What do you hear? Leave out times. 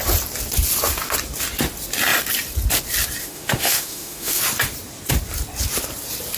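A shovel working soil and dry leaf litter: faint crunching and scraping, with a few sharp clicks.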